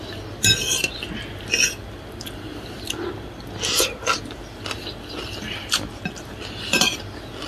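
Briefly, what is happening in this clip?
Eating: quiet chewing between scattered short clinks and taps of a metal spoon on a plate.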